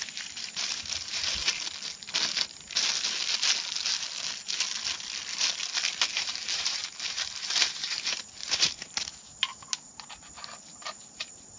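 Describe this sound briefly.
Plastic crinkling and rustling with tearing sounds, as gloved hands work thread-seal tape and plastic packaging onto black iron pipe fittings.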